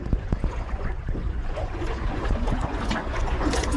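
Sea water washing and trickling among breakwater rocks, with a low rumble underneath. A few sharp clicks and a cluster of crisp ticks near the end come from hands handling a fishing lure and line.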